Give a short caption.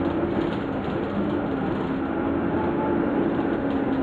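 Interior sound of a Volvo B9 Salf city bus on the move: its diesel engine and drivetrain run steadily, the pitch rising and falling as the bus speeds up and slows in traffic, with body rattle and road noise. Passengers talk in the background.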